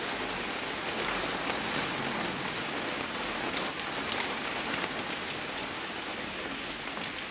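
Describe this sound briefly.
Steady rain falling, a dense hiss with scattered sharp drop ticks.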